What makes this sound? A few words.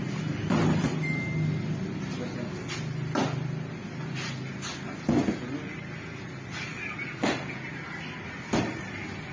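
cardboard box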